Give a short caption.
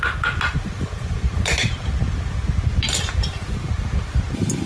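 Hammer striking a wood-carving chisel into a wooden statue.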